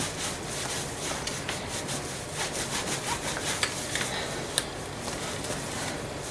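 Microfiber cloth rubbing over a freshly waxed shotgun's wood and metal, buffing off paste wax in quick, repeated soft strokes. A single light click about four and a half seconds in.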